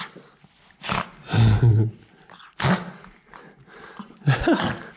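Small fluffy white dog vocalizing in several short bursts while being petted.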